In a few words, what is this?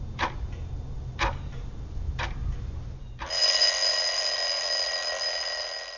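alarm clock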